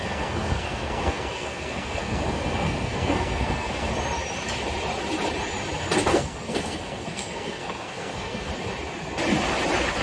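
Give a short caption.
Train running through a rock tunnel: a steady rush and rumble of wheels on the rails.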